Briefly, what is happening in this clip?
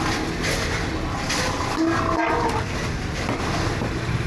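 Knife cutting a large fish on a wooden chopping block.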